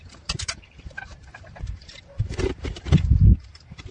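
Scattered light clicks and knocks of car wiring-harness connectors and a sheet-metal head-unit housing being handled at the dashboard, loudest about three seconds in.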